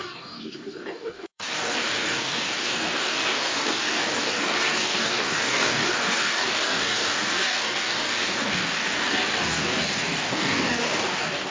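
Hornby OO gauge model locomotive and coaches running along the track close by: a steady, even rushing noise. It starts after a short break about a second in and cuts off suddenly near the end.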